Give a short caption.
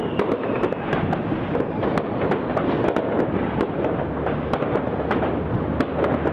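Many fireworks and firecrackers going off at once.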